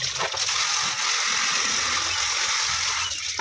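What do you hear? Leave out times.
Water pouring from a garden hose over red plastic tail light lens pieces and splashing onto a concrete floor as they are rubbed clean by hand.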